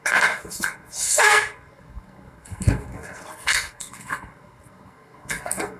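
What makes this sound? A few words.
balloon pump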